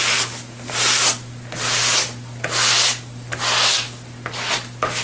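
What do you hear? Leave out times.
Plastic spreader scraping and smoothing thick methyl cellulose paste across damp Thai mulberry paper in short strokes, working the paste evenly into the paper.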